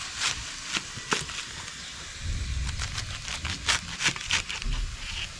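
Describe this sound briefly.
Kitchen knife cutting through a raw cabbage head onto a cutting board.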